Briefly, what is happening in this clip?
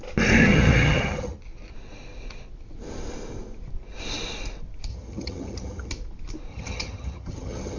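A man breathing out through the nose several times, slow hissy breaths, with small metallic clicks of a screwdriver bit working in the tiny body screws of a folding knife.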